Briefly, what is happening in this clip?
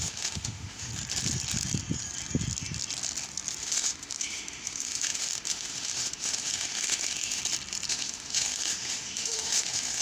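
Plastic packaging crinkling and rustling as hands pull open a plastic mailer bag and the clear plastic bag inside it.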